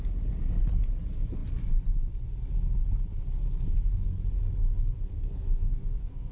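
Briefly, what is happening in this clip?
Steady low rumble of a car driving at speed on a highway, its road and engine noise heard from inside the cabin.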